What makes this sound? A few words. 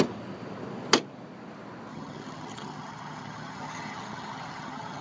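tailgate latch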